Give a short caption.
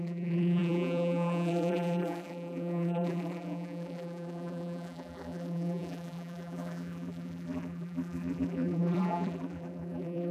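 Mitsubishi Lancer Evolution X's turbocharged 2.0-litre four-cylinder revving up and down again and again as the car slides through donuts on snow. The pitch rises and falls in waves.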